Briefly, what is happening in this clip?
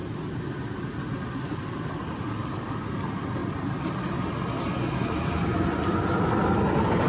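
Road traffic passing.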